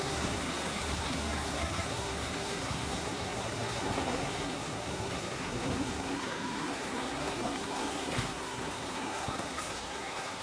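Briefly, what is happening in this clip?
Steady low rumble of idling diesel motor coaches and road traffic.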